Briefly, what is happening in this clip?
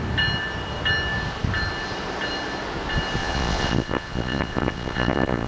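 GO Transit diesel commuter train approaching.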